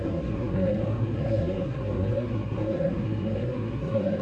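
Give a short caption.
Steady cabin noise inside a jet airliner: a constant whine of two held tones over a rush of air, with no change in level.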